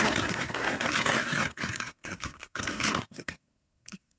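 Crinkly chip bag rustling and crackling as a toddler digs into it for chips; the dense crackling thins out about three and a half seconds in to a few scattered crackles.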